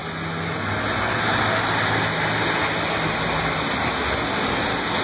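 Traffic passing on a rain-wet street: tyres hissing on the wet road, with a vehicle engine's low hum that fades out about halfway through.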